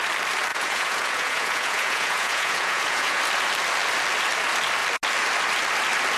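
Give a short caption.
Studio audience applauding steadily.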